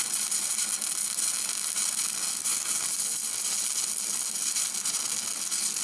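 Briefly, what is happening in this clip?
Electric arc welding: the arc is struck briefly several times.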